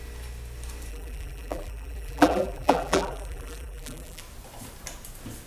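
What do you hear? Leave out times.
Hand work with tools on a motorcycle clutch.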